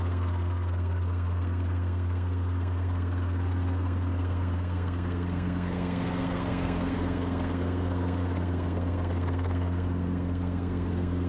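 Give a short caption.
Light helicopter's engine and main rotor heard from inside the cockpit, a loud steady drone.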